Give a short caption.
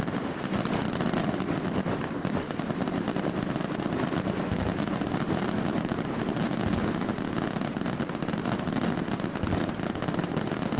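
Aerial fireworks display: a few separate shell bursts.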